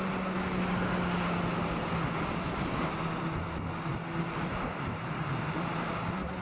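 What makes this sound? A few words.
motorcycle engine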